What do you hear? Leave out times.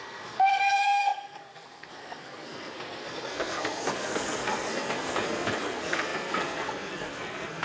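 Steam locomotive and its coaches passing close by.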